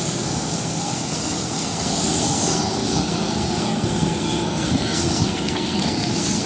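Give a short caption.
Vehicle engine running steadily as it drives along a muddy, waterlogged dirt track.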